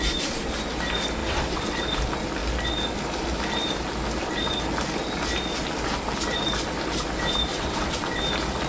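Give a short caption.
Lionfish pieces cooking in sauce in a pan on a gas stove: a steady low simmer with scattered small clicks and taps as the fish is seasoned and turned.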